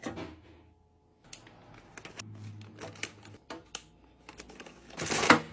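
Crinkling snack-bag packaging and light taps on a clear plastic bin as chip bags and cracker sleeves are packed into it. A run of small clicks and rustles, with the loudest crinkle near the end.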